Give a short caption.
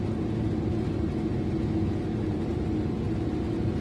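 Scania N230UD OmniCity bus heard from inside the passenger saloon while under way: its five-cylinder diesel and driveline hum steadily at an even speed, over a wash of road and tyre noise.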